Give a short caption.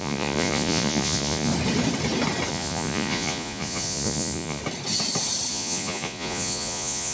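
Bangladesh Railway Intercity passenger train passing close by on the track: a loud, steady rumble of locomotive and coaches, with many short high-pitched squeals and clatters from the wheels on the rails.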